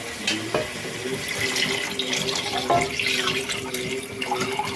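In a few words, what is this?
pouring water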